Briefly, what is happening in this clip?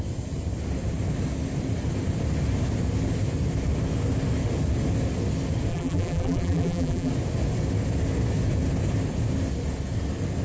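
Compressed-air paint spray gun hissing steadily.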